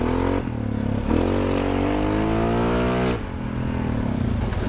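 2021 Honda Rubicon ATV's single-cylinder engine through a new RJWC aftermarket exhaust, accelerating under throttle. The engine note rises, dips briefly under a second in as the automatic shifts up, and climbs again. It falls off throttle a little after three seconds in and runs on at a lower note.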